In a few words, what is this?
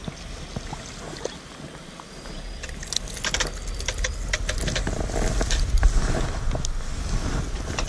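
wind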